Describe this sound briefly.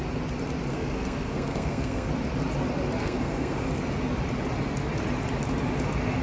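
Diesel engine of a parked fire truck running steadily: a constant low hum under a steady hiss.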